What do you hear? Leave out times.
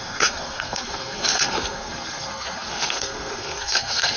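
Handling of a new Apple Watch and its strap: a scattering of small sharp clicks and brief rustles as it is turned and worked in the fingers.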